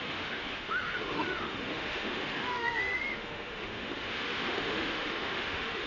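Steady surf and wind noise of a seashore, with a few short, high, gliding calls over it about a second in and again about three seconds in.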